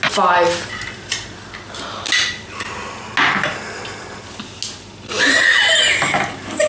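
A metal spoon clinking against opened tin cans: a few sharp single clinks, then a quick run of them near the end. Laughter and short cries come in between.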